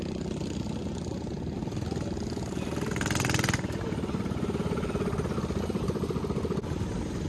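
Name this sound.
mini bike engine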